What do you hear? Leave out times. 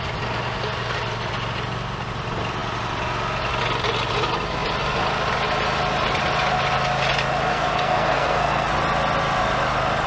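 Engine of a Scag Tiger Cat zero-turn mower running steadily under load, with a front blade scraping and pushing gravel across a dirt driveway.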